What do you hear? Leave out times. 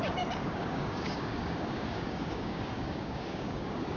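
Steady surf washing on the beach.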